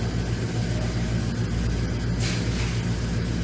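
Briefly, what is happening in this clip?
Steady low machine hum.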